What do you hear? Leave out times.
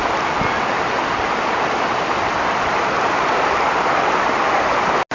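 Floodwater rushing steadily across a paved street, a continuous hiss of flowing water, with wind now and then buffeting the microphone.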